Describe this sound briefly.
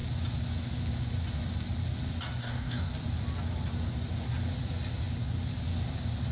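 Vegetables, steak, shrimp and salmon sizzling steadily on a hot hibachi griddle.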